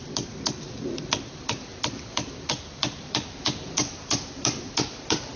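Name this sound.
hammer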